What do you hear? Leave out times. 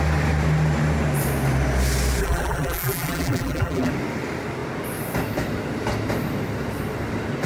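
JR Central KiHa 85 diesel express train pulling away from the platform and passing close by. Its Cummins diesel engines build to a loud, steady drone as it accelerates.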